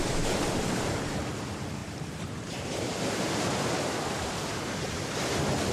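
Sea waves washing onto a sandy beach: a steady surf noise that eases a little about one and a half seconds in, then swells again.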